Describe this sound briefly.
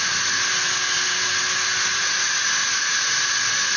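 Electric drill clamped in a vise running steadily as a makeshift lathe, a hand-held turning tool scraping the spinning metal workpiece. A constant high whine holds throughout.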